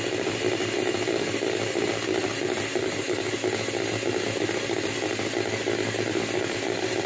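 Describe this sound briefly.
Electric hand mixer running steadily, its twin wire beaters whipping thick cream in a plastic bowl.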